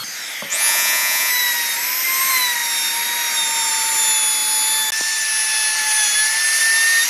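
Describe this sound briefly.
Electric wood router running at high speed and cutting into a pine beam: a steady high whine whose pitch dips slightly as the bit bites. It stops and restarts a few times.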